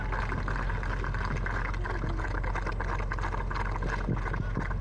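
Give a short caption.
Applause: a steady patter of many hands clapping, with a low electrical hum underneath.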